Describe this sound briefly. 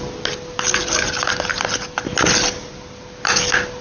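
A metal spoon stirring liquid soap and salt that is setting into slime in a small plastic tub: irregular clicks and scrapes of the spoon against the plastic.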